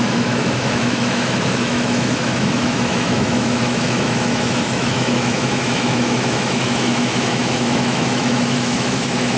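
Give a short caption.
Deutz-Fahr M35.70 combine harvester at work, its engine and threshing machinery giving a steady, even drone with a low hum, with a tractor running alongside.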